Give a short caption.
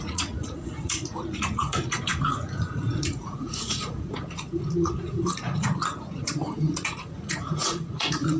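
A person chewing a hotdog close to the microphone: wet mouth sounds with many small smacking clicks.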